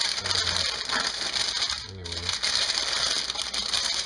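Parchment paper crinkling and crunching as it is folded and pressed by hand over a lump of warm, cornstarch-dusted homemade clay, a dense run of fine crackles throughout.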